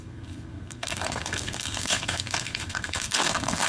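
Foil wrapper of a Panini Prizm football card pack crinkling and tearing as it is ripped open by hand, starting about half a second in and loudest near the end.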